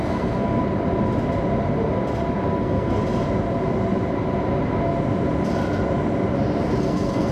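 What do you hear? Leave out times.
Singapore MRT Circle Line train running through a tunnel, heard inside the carriage.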